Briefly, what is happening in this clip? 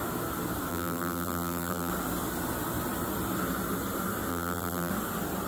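Hose-fed propane wand torch burning steadily: a loud, even rush of flame as it scorches plywood.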